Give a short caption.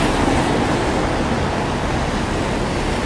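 Steady hiss of rain and traffic on a city street.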